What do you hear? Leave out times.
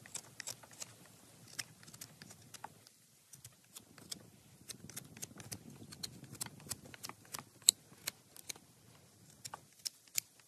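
Large fixed-blade knife whittling a green wooden stick: a run of short, irregular scraping cuts and sharp clicks as the blade shaves the wood.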